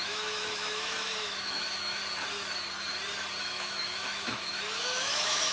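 Electric hand mixer running steadily with a wavering motor whine, its beaters working the last third of the flour into chocolate chip cookie dough. It starts sharply and cuts off near the end.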